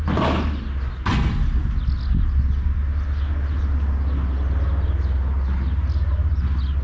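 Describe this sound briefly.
Sharp knocks of a padel ball being struck by rackets and bouncing.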